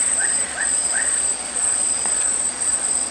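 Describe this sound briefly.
Steady high-pitched insect trill.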